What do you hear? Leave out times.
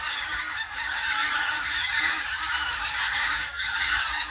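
A large migrating flock of geese flying overhead in V-formations, many birds honking at once in a continuous overlapping chorus.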